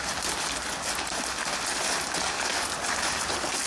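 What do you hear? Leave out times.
Footsteps of several people walking slowly on gravel, making irregular crunches and clicks.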